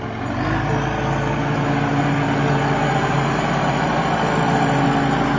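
JCB 3CX backhoe loader's Perkins diesel engine running as the machine drives past close by. It gets louder over the first couple of seconds, then holds steady.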